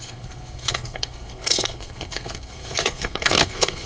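A sheet of paper being handled and unfolded by hand: scattered short paper rustles and crinkles, sparse at first and busier in the last second or so.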